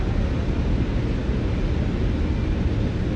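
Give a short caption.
Steady hiss and hum of a large factory workshop hall.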